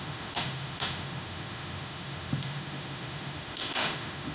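A raw egg's shell being tapped to crack it: three sharp taps about half a second apart, then two more in quick succession near the end.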